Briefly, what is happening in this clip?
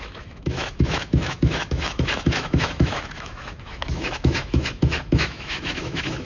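A small wire brush scrubbing a PCV valve, bristles scratching on metal in quick runs of strokes.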